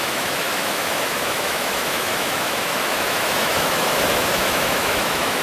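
Ocean surf washing over a shallow sandy beach: a steady rush of water that swells slightly about three and a half seconds in.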